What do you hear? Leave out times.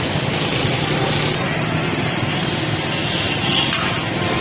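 Busy street ambience: steady traffic noise and unintelligible background voices.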